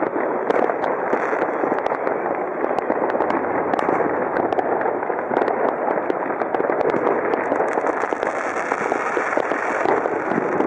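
Fireworks going off: many sharp bangs and cracks over a steady, dense crackle.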